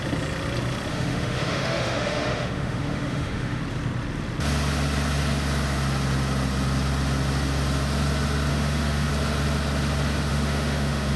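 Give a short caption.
Diesel engine of a Yanmar four-wheel tractor running steadily under load as its rear rotary tiller churns a flooded rice paddy.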